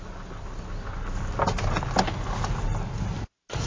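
A car's engine running as the BMW X1 moves off, a steady low rumble that grows slightly louder, with a few light crackles. It cuts off suddenly near the end.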